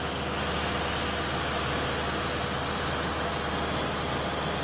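Steady cabin drone of a light aircraft's engine and propeller in flight, heard from inside the cockpit: an even low hum under a constant rushing hiss, unchanging throughout.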